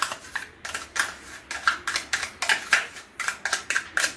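Metal spoon scraping and clicking inside a plastic Danette caramel pudding cup as it is scooped out: a quick, irregular run of short scrapes, about three a second.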